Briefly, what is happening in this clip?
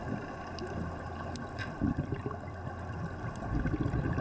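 Underwater scuba sounds: divers' regulator breathing.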